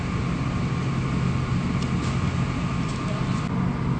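Steady low hum of a vehicle engine, with a few faint clicks.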